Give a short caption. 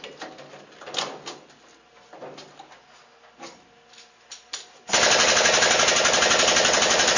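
Metal clicks and knocks as the mold is set into a benchtop injection molder and its hydraulic bottle jack is worked.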